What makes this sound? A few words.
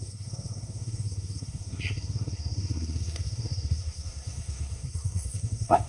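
animal calls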